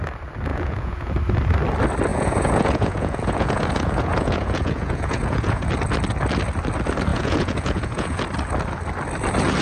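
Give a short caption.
Wind buffeting the microphone over the steady rush of a vehicle travelling at speed on a motorway.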